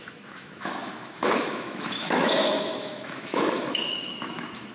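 Tennis ball struck by rackets and bouncing on an indoor court during a rally: three sharp hits about a second apart, the middle one loudest, each ringing on in the echo of the hall.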